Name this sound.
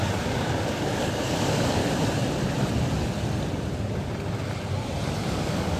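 ocean waves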